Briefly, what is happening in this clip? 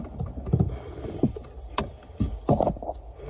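Light scraping and scattered small clicks as multimeter test probes are handled and touched against the fuses in a car fuse box. There are a couple of louder rustles late on.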